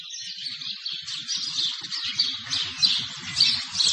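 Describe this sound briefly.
Birdsong.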